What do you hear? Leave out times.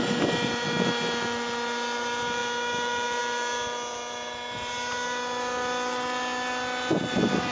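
Radio-controlled scale Airwolf (Bell 222) model helicopter in flight: a steady pitched whine from the drive with rotor chop.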